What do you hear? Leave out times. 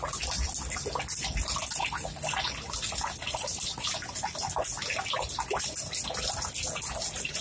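Water dripping into a pond in scattered drops, with faint rustling and crackling of dry grass stems being twisted and knotted by hand.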